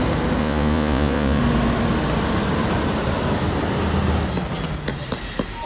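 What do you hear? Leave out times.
Heavy tractor unit's diesel engine running as it slowly hauls a low-loader trailer carrying a railway car past, a steady low drone.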